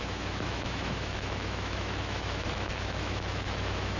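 Steady hiss with faint scattered crackles and a low hum: the background noise of an old 1930s film soundtrack.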